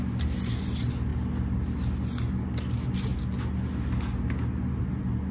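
Steady low hum of room tone, with faint light scratching and handling noises, mostly in the first half.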